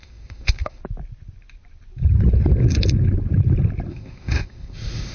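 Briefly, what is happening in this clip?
Scuba diver breathing through a regulator underwater: a short hiss on each inhale.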